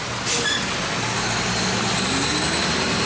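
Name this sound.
garbage truck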